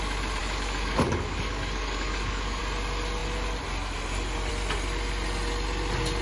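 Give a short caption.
Side-loader garbage truck's engine idling while its hydraulic bin-lift arm works, a steady hum with a whine that steps up and down in pitch.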